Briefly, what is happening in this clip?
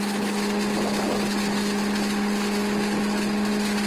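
Billy Goat KV600 walk-behind leaf vacuum running at a steady speed: its engine and fan make a loud, constant drone with a strong steady hum, the air noise of leaves being sucked in over it.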